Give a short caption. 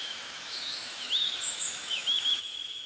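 Outdoor ambience of small birds chirping over a steady hiss.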